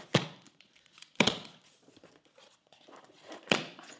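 A knife slitting packing tape on a cardboard shipping box, then the cardboard flaps being pulled open, with three sharp rips of tape and cardboard.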